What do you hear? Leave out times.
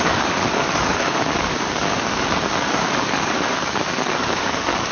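Steady rain falling on an umbrella and on wet pavement.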